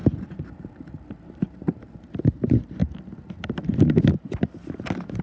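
Footsteps walking across a floor, a series of irregular low thuds and clicks, mixed with the rubbing and knocking of a handheld phone.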